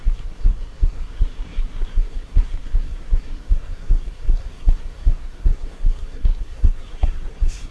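Spinning reel being cranked, its faulty mechanism knocking as the handle turns: a rapid, uneven run of low thumps, with one sharper click near the end.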